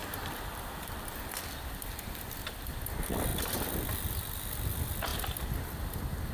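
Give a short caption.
Road bicycle riding on asphalt: wind rushing over the microphone and tyre and road rumble, with a few short clicks and knocks.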